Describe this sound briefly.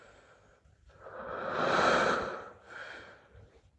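A person breathing heavily.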